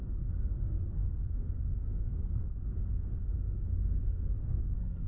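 Steady low rumble of a car driving at speed, heard from inside the cabin: tyre, road and engine noise.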